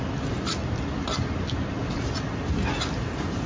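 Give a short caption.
Chinese cleaver cutting raw chicken thighs on a thick plastic cutting board.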